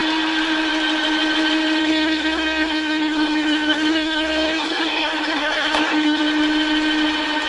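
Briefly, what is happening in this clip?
Electric winch motor and gearbox running under load, a steady whine that holds one pitch.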